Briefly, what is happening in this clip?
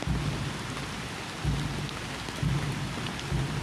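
Heavy rain falling steadily, a dense even hiss, with occasional short low thumps scattered through it.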